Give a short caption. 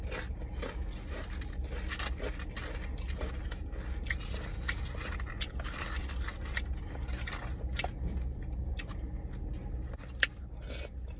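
Close-miked eating: a person chewing and biting food.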